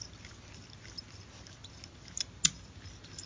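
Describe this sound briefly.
Hand brayer rolling paint out over a gel printing plate, making a sticky crackling with many irregular sharp clicks and ticks.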